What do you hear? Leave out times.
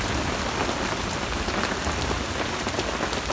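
Steady rain falling on the forest, a steady hiss with scattered sharp drip ticks.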